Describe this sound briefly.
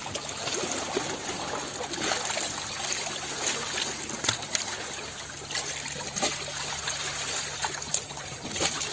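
Water sounds as heard underwater.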